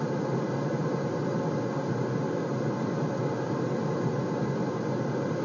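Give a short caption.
Steady white noise: an even, unchanging rushing hiss, heaviest in the low-middle range and duller higher up.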